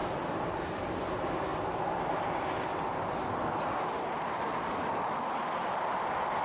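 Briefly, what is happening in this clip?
Freight cars (covered hoppers and tank cars) rolling past at close range: a steady, loud rumble of steel wheels on rail, with faint repeated clicks.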